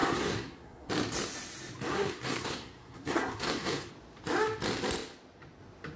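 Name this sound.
impact wrench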